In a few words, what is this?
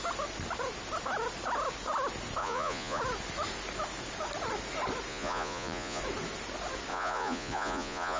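guinea pig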